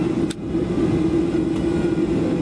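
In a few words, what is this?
jet airliner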